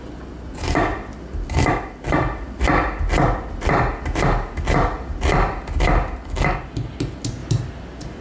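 Chef's knife slicing through an onion on a wooden cutting board, each cut ending in a knock of the blade on the board, about two cuts a second. Near the end the cuts turn into faster, lighter taps.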